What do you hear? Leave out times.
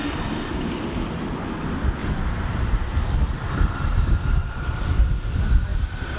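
Gusty low rumble of wind buffeting the microphone, over the indistinct murmur of a standing crowd.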